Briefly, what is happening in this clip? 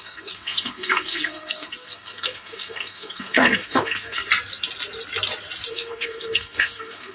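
Sliced onions frying in hot oil in a kadhai, just after going in: a steady sizzle with scattered crackles and spits.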